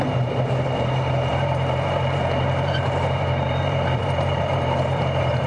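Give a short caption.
Engine and running gear of a two-foot gauge geared locomotive, powered by an internal combustion engine, heard from underneath while it rolls along the track: a steady low engine hum over a constant mechanical rumble.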